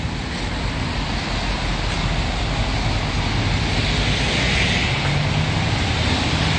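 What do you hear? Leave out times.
City street traffic on wet pavement.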